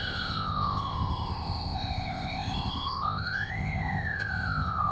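Police siren wailing, twice rising quickly and falling slowly, with a faster chirping siren tone underneath. Beneath both runs the steady low rumble of a group of motorcycle engines riding in procession.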